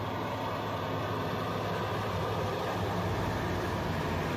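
Giant mining haul truck driving slowly past, its diesel engine running loud and steady with a constant deep hum.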